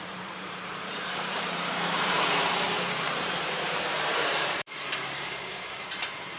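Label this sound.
traffic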